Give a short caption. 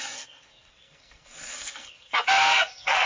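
Domestic white goose honking in a quick run of short calls, with two breathy noisy sounds before them.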